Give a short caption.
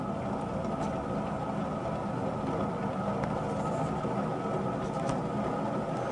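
Moss Caribbean Breeze 36-inch industrial ceiling fan running with a steady hum and a rough, loud bearing noise, the sign of worn motor bearings.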